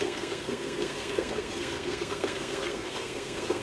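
Rice frying in hot oil in a pot on the stove: a steady sizzling hiss with small crackles, the rice browning before the water is added.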